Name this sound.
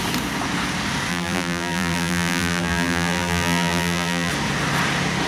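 engine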